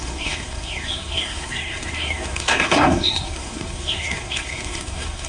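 A small bird chirps over and over in short notes that slide downward, over the faint sizzle of meatloaf patties on a flat-top gas griddle. About two and a half seconds in there is a sharp clack, the loudest sound.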